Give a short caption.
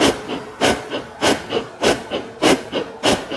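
Breath of fire.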